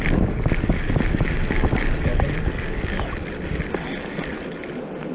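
Low thumping and rustling handling noise right at the microphone as a fishing rod and reel are worked, dying down after about three seconds to a softer hiss.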